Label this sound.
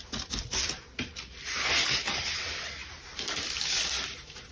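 baking paper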